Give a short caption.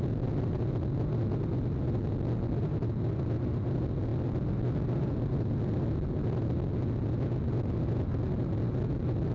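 Steady, loud low rumble of outdoor noise on a nest-camera microphone, even throughout, with no separate calls or knocks.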